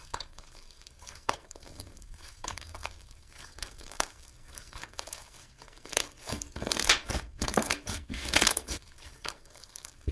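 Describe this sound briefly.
Thick white fluffy slime being squeezed, stretched and pressed by hand, giving irregular runs of sticky crackling and clicking pops.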